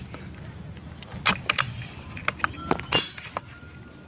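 A handful of sharp metallic clicks and clacks from handling a PCP air rifle, most likely its bolt and action being worked, spread over a couple of seconds. The sharpest, loudest click comes about three seconds in.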